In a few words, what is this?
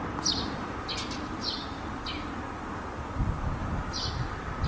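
bird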